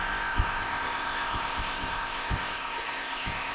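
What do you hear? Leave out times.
Electric T-blade hair trimmer buzzing steadily as its blade traces a line into short hair, sketching the outline of a freestyle design.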